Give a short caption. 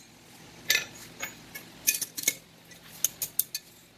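Steel parts clinking and tapping in quick succession as a forged spring latch is worked in a vise.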